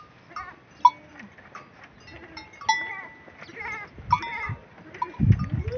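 Goat kids bleating: a string of short, high calls, the loudest one right at the start.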